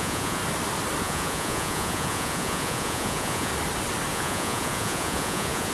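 Steady rush of water pouring from the chute onto a 40-foot steel overshot waterwheel.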